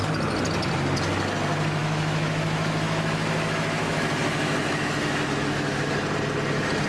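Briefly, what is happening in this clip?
1964 Ford 4000 tractor's carbureted petrol engine starting from cold on a little choke.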